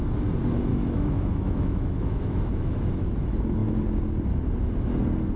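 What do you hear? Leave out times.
Motorcycle engine running under way with wind rush.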